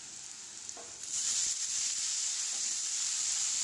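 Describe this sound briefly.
Hot oil sizzling in a kadai.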